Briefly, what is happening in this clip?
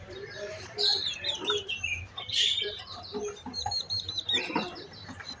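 A cage of small songbirds chirping, with short, high twittering calls overlapping throughout.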